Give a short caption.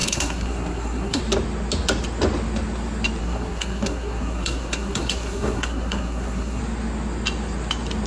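Hand torque wrench ratcheting and clicking as the bolts of an E4OD/4R100 transmission pump are run down to 20 ft-lb in a criss-cross sequence: a string of sharp, irregular clicks over a steady low hum.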